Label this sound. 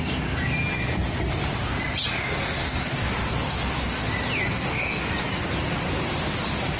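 bird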